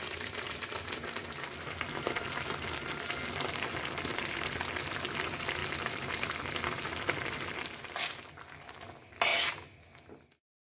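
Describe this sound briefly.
Chopped tomatoes and onion sizzling in butter in a frying pan while a metal spoon stirs them.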